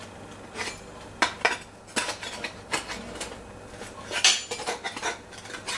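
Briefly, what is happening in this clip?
Metal bread tin clattering and knocking as a freshly baked loaf is shaken and tapped out of it. Irregular clanks and scrapes.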